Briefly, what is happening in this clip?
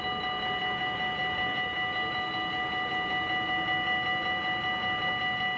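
Dutch level-crossing warning bells ringing with a fast, steady beat.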